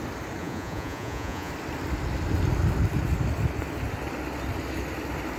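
Small creek running over stones, a steady rush of water, with wind buffeting the microphone in low gusts that swell about halfway through.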